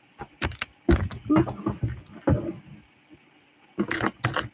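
Choppy, broken-up speech chopped into short fragments with sharp clicks and sudden dropouts to dead silence: the recording glitching.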